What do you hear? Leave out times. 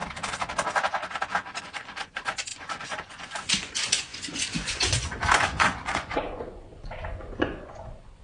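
Small dogs eating and drinking at their bowls: a faint, fast run of clicks and crunches.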